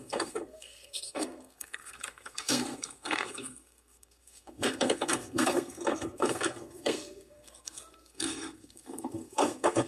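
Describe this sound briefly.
Ratchet wrench clicking in quick runs with short pauses between, tightening the mounting bolt of a washing machine motor after the drive belt has been fitted.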